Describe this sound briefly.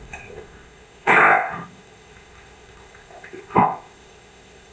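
Metal utensil clinking and knocking against a glass measuring cup while stirring egg-and-cheese chaffle batter: many light ticks with a few louder knocks.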